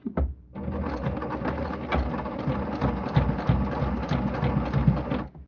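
Electric sewing machine stitching at a steady pace in one continuous run, starting about half a second in and stopping just before the end, after a few clicks at the start.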